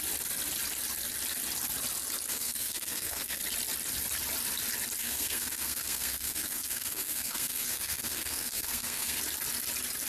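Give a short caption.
Bathtub faucet running steadily, water splashing onto the empty tub floor around the drain.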